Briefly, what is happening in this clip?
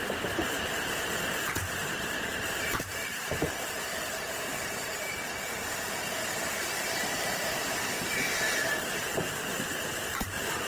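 Steady machine running noise with a high whine, and scattered sharp knocks of wooden pieces being fitted into a wooden frame.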